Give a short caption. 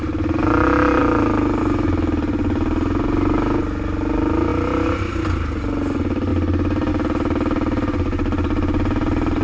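Honda TRX400EX ATV's single-cylinder four-stroke engine running under way.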